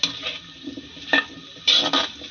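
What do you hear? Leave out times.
Cubed potatoes frying in a large metal wok with a steady sizzle. A metal ladle stirs and scrapes them around the pan in frequent, irregular strokes.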